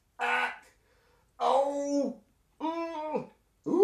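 A man's wordless, acted pained moaning: four short cries in a row, each a held note that drops away at its end.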